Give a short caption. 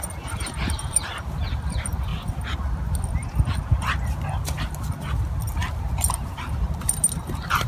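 A Staffordshire bull terrier–Rhodesian Ridgeback cross and a white Boxer puppy playing rough together, with many short yips and whines scattered throughout, over a steady low rumble.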